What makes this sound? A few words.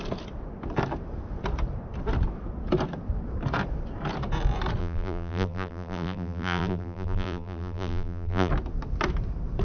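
footsteps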